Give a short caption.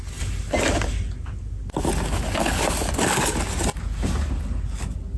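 Cardboard sweet box being opened and a chocolate in a crinkly plastic wrapper taken out.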